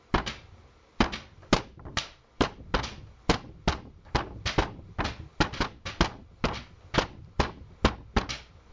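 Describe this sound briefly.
Percussion beat played on paper.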